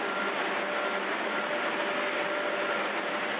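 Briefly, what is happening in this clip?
Pet food extrusion production line machinery running: a steady, loud mechanical hum and whir from motors, chain drives and conveyors.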